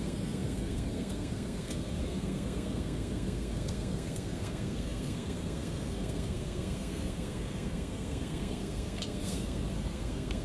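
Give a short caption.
Steady low rumble of cabin noise inside a Boeing 737-800 on its approach: engine and airflow noise heard through the fuselage, with a few faint clicks.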